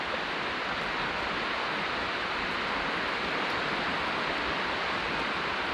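Steady hiss of distant surf washing across a wide, flat sandy beach, with a couple of short low thumps near the end.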